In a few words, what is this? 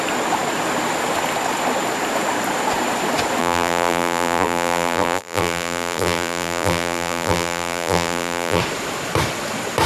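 tool strikes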